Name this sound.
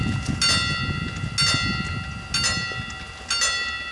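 crossing bell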